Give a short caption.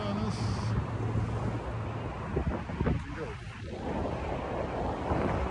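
City street traffic with wind buffeting the microphone.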